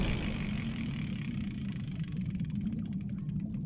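A steady low rumble, engine-like, under a hiss, slowly fading, with a faint fluttering in the second half.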